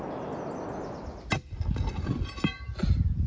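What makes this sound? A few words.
digging bar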